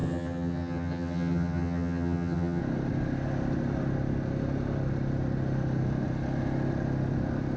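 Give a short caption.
ATV engine running under way at a steady, moderate pace, its pitch dipping and rising a few times as the throttle changes.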